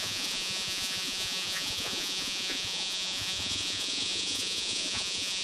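Wood fire burning under an empty wok, giving a few faint crackles over a steady high hiss.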